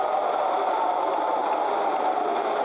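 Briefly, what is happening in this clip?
Electric motor and propeller of an Easyglider Pro RC glider whining in flight, picked up by the camera on board. Its pitch wavers slowly up and down over a steady rush.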